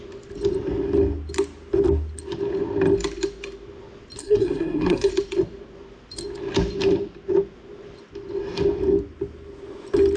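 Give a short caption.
Chain wrench working a hydraulic ram's gland head in a bench vise: the chain links clink and rattle against the steel, with repeated clicks and knocks as the wrench is pulled and reset. Stretches of rasping and grinding come as the head is turned tighter against its packing.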